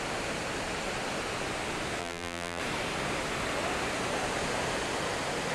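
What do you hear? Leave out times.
Giessbach Falls' water pouring down in a steady, continuous roar.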